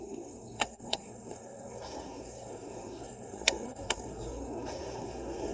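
Steady high-pitched insect drone, with four sharp clicks from a Shimano SLX baitcasting reel as the rod is cast and wound in: two about half a second in and two near three and a half seconds in.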